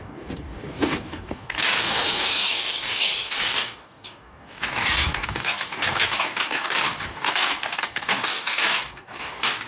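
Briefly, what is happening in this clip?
Thin titanium sheet crinkling, rattling and clicking in repeated bursts as a new titanium stovepipe is rolled up into a tube for the first time.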